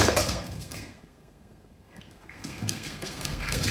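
A burst of rustling movement, then from about two and a half seconds in a run of light clicking steps: a dog's claws on a tiled floor.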